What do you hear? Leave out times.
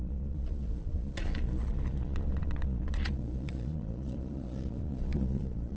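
Mini Cooper convertible driving slowly, heard from inside the car: a steady low rumble of engine and road noise.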